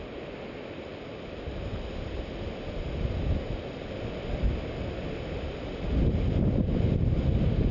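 Wind buffeting the camera microphone, a gusting low rumble that grows stronger about six seconds in.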